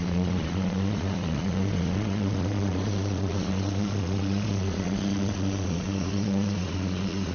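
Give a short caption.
Øveraasen airport snow-clearing trucks, with heavy engines and towed rotary sweepers and blowers, running past together. It makes a loud, steady machine drone with a deep constant hum under a rushing noise.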